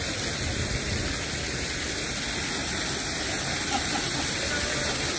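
Running water rushing steadily.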